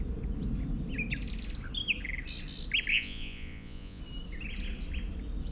Niévroz, birds near the dead river.
Niévroz, les oiseaux au printemps près de la lône.